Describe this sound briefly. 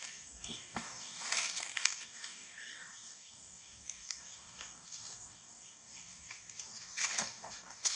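Insects droning steadily and high.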